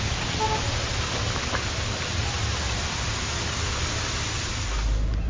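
Steady outdoor noise of a walk along a trail: an even hiss over a low wind rumble on the camera microphone. Near the end the hiss drops away and the low rumble grows stronger.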